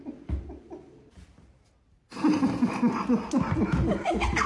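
Laughter fading out, then a brief gap and a fresh burst of laughter that runs on.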